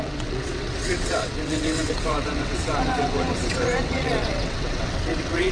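Indistinct voices outdoors over a steady low rumble, with no clear words.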